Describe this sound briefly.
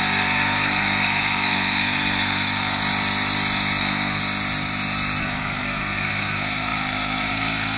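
Engine-driven backpack sprayer's small engine running steadily while spraying, growing gradually fainter as the wearer walks away.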